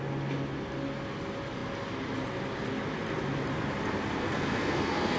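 Single-decker buses driving past close by: diesel engine running, with road noise building near the end as a second bus passes.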